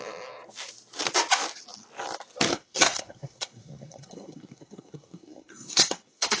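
Hands handling and rubbing a large blue balloon, giving a series of short, irregular rubbing noises, some of them loud.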